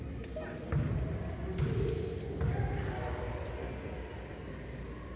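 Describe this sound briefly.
A basketball bouncing on a hardwood gym floor.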